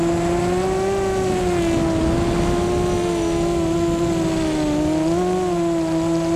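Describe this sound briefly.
Blackout 330 FPV quadcopter's electric motors and propellers whining steadily, the pitch gliding up and down as the throttle changes, with wind rushing over the onboard microphone.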